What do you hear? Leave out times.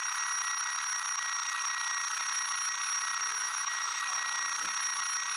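Alarm clock ringing loudly and without a break.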